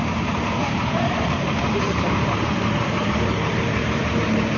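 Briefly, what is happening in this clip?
Large diesel bus engine running as the bus pulls past.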